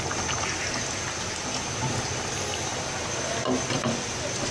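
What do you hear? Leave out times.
Pot of khichuri (rice, lentils and water) boiling with a steady bubbling crackle, having just come to the boil.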